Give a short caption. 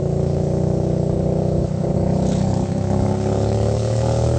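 Hyosung GV650 V-twin engine running through a new exhaust while being ridden.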